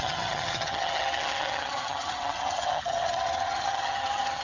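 Toy remote-control stunt car's electric drive motors and plastic gearboxes whining steadily as it turns on dirt, the pitch sagging slightly, with a brief catch about three seconds in.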